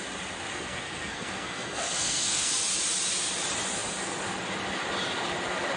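KAI CC 206 diesel-electric locomotive pulling a passenger train slowly past, its engine humming steadily. A loud hiss of air starts suddenly about two seconds in and eases off after a couple of seconds.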